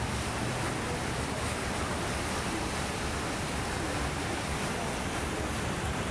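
Steady rushing of wind and water on the deck of a moving boat crossing choppy river water, with a low rumble underneath.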